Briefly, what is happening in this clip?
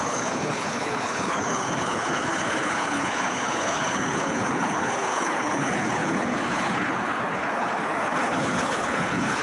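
Budapest tram 4, a Siemens Combino low-floor tram, running steadily, heard from inside: continuous rolling and running noise.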